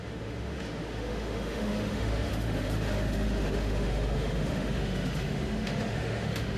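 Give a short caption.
Motor vehicles passing on a road, a low rumble that swells and fades several times, with a few light clicks and taps from handling a plastic motorcycle grab bar and its fittings.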